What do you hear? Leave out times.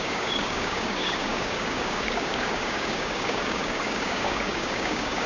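Steady rushing noise like a flowing stream, with short runs of quick high chirps a few times.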